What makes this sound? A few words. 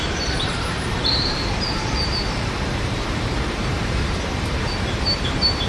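bird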